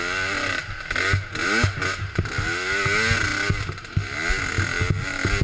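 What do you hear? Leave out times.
Dirt bike engine revving up and down as it is ridden over rough ground, with knocks and clatter from the bike.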